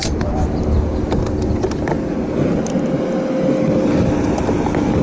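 A boat motor running steadily on the water, a low drone with a faint steady hum, with a few light clicks on top.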